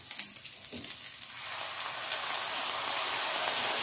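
Fried rice sizzling in a hot frying pan, with a few light crackles at first; about two seconds in the sizzle swells into a louder, steady hiss as soy sauce mixture hits the hot pan.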